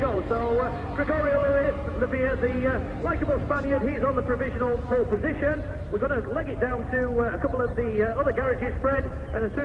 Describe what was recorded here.
World Superbikes 2003 ... Qualifying ... part two ... one point stereo mic to minidisk ...